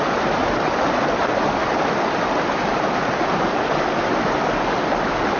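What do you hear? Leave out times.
Shallow river flowing and splashing over rocks in a riffle, a steady, even rush of water.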